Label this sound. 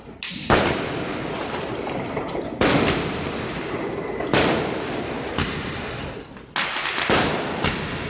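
fireworks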